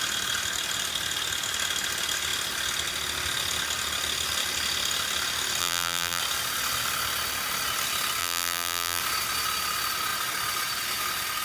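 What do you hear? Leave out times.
Cordless reciprocating saw cutting through a steel tube bike rail: a steady high whine and rasp of the blade sawing metal without pause.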